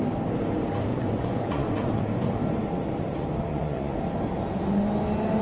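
Heavy machinery running with a steady hum, with a tone that rises and grows louder about four and a half seconds in.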